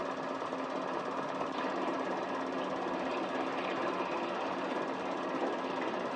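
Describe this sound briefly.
Steady mechanical clatter of a machine running.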